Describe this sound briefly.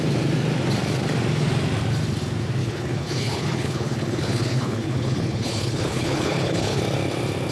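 Motorbike street traffic: several small scooter and motorcycle engines running as they pass along the road, in a steady, continuous din.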